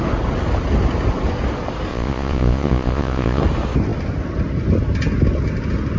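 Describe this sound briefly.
Wind buffeting the microphone on a moving electric bike at about 25 km/h: a steady low rushing rumble.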